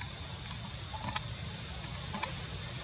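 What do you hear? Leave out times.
Steady high-pitched drone of insects.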